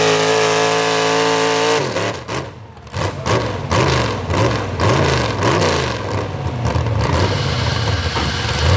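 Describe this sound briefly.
440-cubic-inch small-block Chevy V8 pulling truck on a weighted sled. It blips the throttle a few times.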